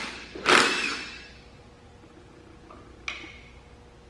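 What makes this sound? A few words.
impact driver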